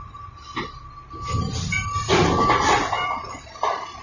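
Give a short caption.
Heil front-loader garbage truck maneuvering, its backup alarm beeping in a steady repeating tone over the diesel engine running.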